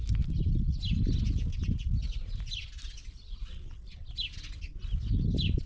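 Small birds chirping: short, high, falling chirps repeating roughly once a second. Underneath, louder irregular low rumbles and thumps, strongest in the first two seconds and again near the end.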